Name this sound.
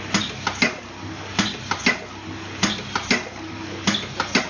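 punch press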